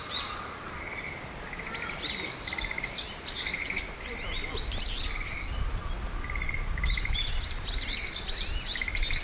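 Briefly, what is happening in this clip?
Frogs croaking over and over in short pulsed calls.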